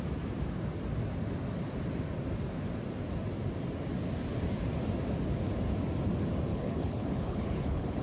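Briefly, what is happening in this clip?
Surf breaking on a sandy beach, a steady loud rush of waves with wind rumbling on the microphone.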